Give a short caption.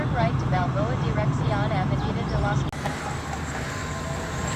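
Road and engine noise inside a moving car's cabin, a steady low hum under a hiss.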